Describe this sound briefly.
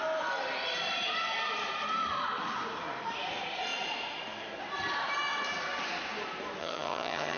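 A soccer ball being kicked and bouncing on a hardwood gym floor, the thuds echoing in the large hall, under the voices of children and onlookers.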